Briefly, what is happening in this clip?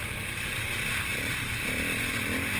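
KTM 450 EXC dirt bike's four-stroke single-cylinder engine, heard from the rider's camera as it is ridden around a dirt track, its revs rising and falling with the throttle.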